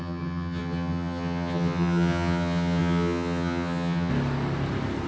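A motor vehicle driving past on the street, its low engine note growing louder over the first couple of seconds and then slowly fading.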